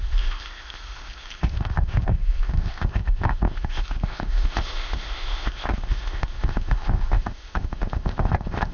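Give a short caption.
Water splashing and sloshing around a sea kayak under way, with wind rumbling on the microphone throughout.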